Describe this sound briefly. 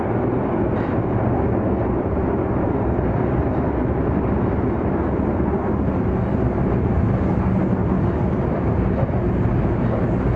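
Osaka Metro 30000 series subway train running underground, heard from inside the car: a steady rumble of wheels on rail with a faint traction-motor hum and a few rail-joint clicks.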